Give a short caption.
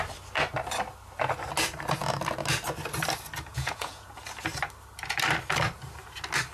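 Scattered plastic clicks and knocks as a toy lorry is handled and its side panels swung open.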